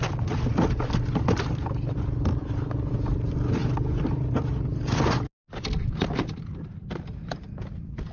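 Irregular knocks, clicks and scrapes over a steady low hum. The sound cuts out abruptly about five and a half seconds in and returns quieter, with scattered clicks.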